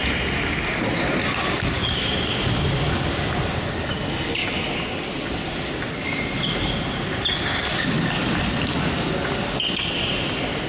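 Table tennis balls clicking off bats and bouncing on tables, a sharp tick-and-ping every second or so, over the murmur of voices in a large echoing hall with several tables in play.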